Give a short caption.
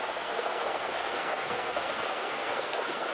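Steady rushing of water pouring over or through a dam, a constant even noise with a faint low rumble now and then.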